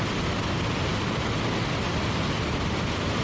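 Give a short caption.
Cheonjiyeon waterfall: a steady, unbroken rush of falling water.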